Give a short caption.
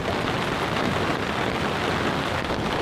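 Steady, fairly heavy rain falling on a camping tarp overhead: a dense, even patter of drops.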